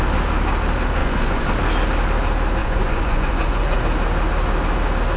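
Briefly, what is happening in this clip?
Diesel engine of a Chenglong 375 tractor truck running at low, steady revs, heard from inside the cab while the truck reverses slowly.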